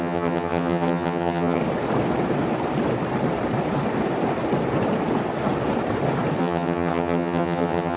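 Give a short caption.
Mountain stream rushing and splashing over rocks in small cascades: a steady, unbroken sound of running water.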